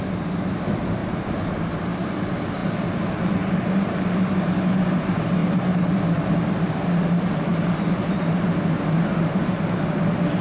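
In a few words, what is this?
train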